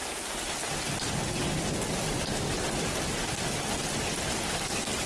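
Rain falling steadily, with a low roll of thunder that swells about a second in and slowly fades.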